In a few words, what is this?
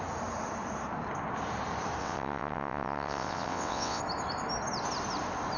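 spray can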